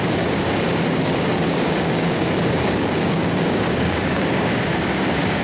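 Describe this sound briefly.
Steady motor noise whose pitch wavers.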